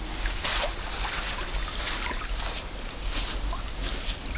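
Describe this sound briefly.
Small waves lapping softly and irregularly at a lakeshore, over a low steady rumble.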